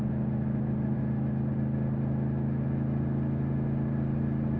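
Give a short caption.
2020 Yamaha MT-10's crossplane inline-four engine running steadily on the move.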